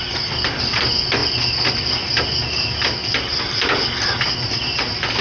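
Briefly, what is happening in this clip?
Crickets trilling steadily, with faint scattered clicks.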